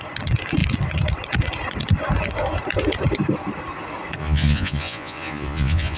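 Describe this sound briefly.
ICF passenger coach of an express train running along the track: wheels clattering irregularly over rail joints, with sharp clicks, rattles and low thuds over a steady rushing noise.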